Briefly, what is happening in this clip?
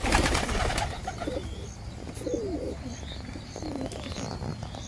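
Racing pigeons cooing again and again, with a few brief wing flaps among the flock and faint higher chirps behind.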